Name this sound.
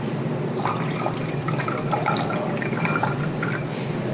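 liquid pouring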